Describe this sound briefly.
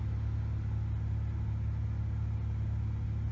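Cessna 180 Skywagon's six-cylinder Continental O-470 engine and propeller droning steadily in cruise, heard from inside the cabin.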